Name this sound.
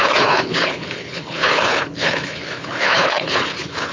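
sponge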